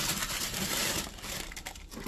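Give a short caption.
Tissue paper crinkling and rustling as it is pulled back and unfolded inside a gift box.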